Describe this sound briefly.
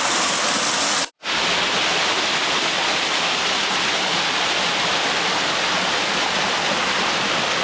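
Mountain stream cascading over rocks in small waterfalls.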